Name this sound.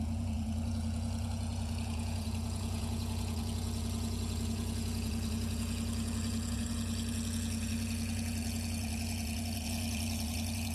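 boat engine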